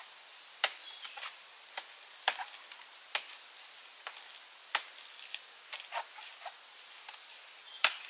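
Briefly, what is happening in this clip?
Bamboo being chopped with a blade: sharp, irregular strikes.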